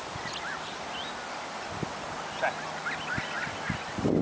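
Birds chirping in the background, with scattered short calls and whistles. About four seconds in comes a louder, rough burst of noise lasting about half a second, and another follows right at the end.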